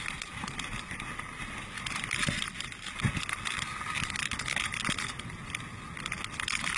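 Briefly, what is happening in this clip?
Mountain bike rolling fast downhill over a rough trail: steady tyre noise with frequent clicks and rattles from the bike as it goes over bumps, and occasional low thumps.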